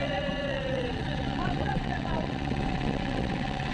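Steady running noise of a moving road vehicle, engine and wind on the microphone together, with a voice over it in the first second and faintly again in the middle.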